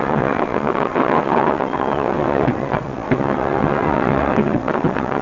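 Fireworks display heard from a distance: a run of irregular bangs and crackles over a steady background rumble.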